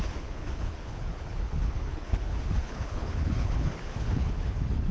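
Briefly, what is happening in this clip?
Wind buffeting the microphone with a heavy low rumble, over sea surf breaking and washing across the rocks below.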